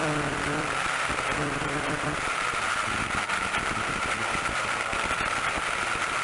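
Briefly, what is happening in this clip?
Twin West Bend 820 two-stroke kart engines running flat out under race load, their pitch climbing as the kart accelerates and dropping when it backs off, several times over. A steady high whine sits underneath.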